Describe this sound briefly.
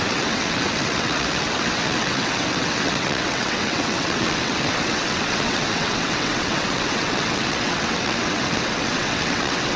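Brooks Falls, a river waterfall, rushing steadily: an even, unbroken hiss of water pouring over the lip.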